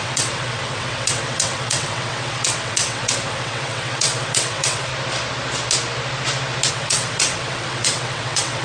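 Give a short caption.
Sharp ticks of a marbling brush being tapped to spatter drops of paint onto the size, coming in irregular runs of two to four taps with short pauses between. A steady low hum runs underneath.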